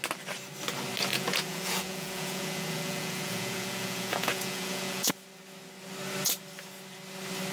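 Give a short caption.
Pneumatic brad nailer firing brads into wooden strips: about fifteen sharp shots at irregular intervals, sometimes two in quick succession, over a steady low machine hum.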